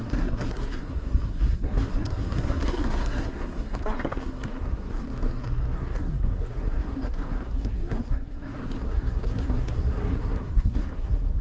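Polygon Siskiu full-suspension mountain bike riding fast down a dirt trail: tyres crunching over dirt and gravel, with the bike clattering over bumps and a steady low rumble.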